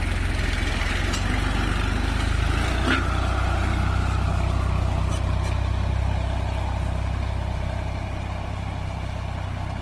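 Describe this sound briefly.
Ghazi tractor's diesel engine running steadily while it pulls a disc harrow through the field.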